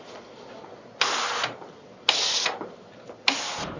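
Self-serve soda fountain dispensing in three short bursts about a second apart, each a half-second rush of liquid into a cup as different valves are pressed to mix several sodas.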